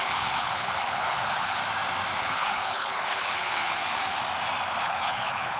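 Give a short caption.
Align T-Rex 450 electric RC helicopter's motor and rotor whining steadily in flight, with a hiss of rotor wash.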